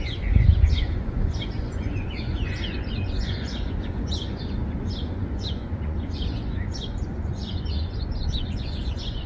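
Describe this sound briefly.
Spring birdsong: several songbirds singing and calling at once, a dense mix of short high notes and trills.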